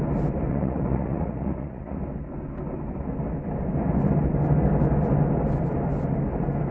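Gas grill's burners running with a steady, low rushing noise, with faint crackles from a tri-tip searing on the grates over the flames. The sound drops out completely for a moment near the end.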